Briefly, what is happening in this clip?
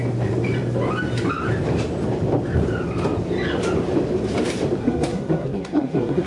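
JR 115 series electric train heard from inside the carriage while running: a steady rumble of wheels on rail with repeated clicks over rail joints.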